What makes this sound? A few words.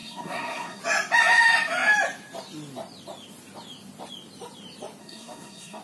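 chicken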